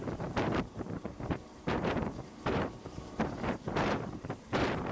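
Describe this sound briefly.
Heavy wind buffeting the microphone at the open window of a fast-running passenger train coach, over the coach's running noise on the rails. An oncoming train passes on the adjacent track.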